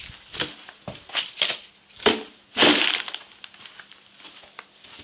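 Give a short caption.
Plastic bin liner crinkling and rustling as a hand rummages in a wastebasket.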